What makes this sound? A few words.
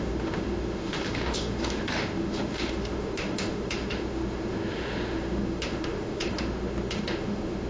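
hands handling light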